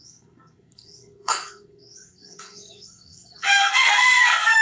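A rooster crows once, a long call of about a second and a half near the end. A single sharp knock comes about one and a half seconds in, and small birds chirp faintly throughout.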